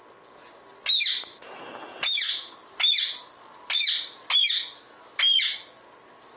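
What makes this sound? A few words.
parakeet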